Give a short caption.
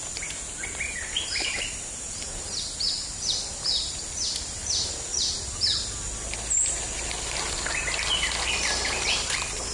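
Forest ambience.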